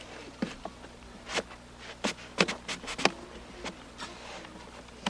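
Light, irregular wooden knocks and clicks from work on a birch-bark canoe's cedar ribs and sheathing, with a quick run of about five near the middle.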